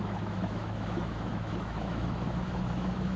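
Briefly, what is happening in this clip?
Outboard motor of a small boat running steadily under way, with water rushing past the hull.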